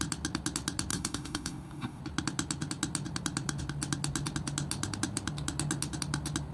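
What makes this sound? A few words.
palette knife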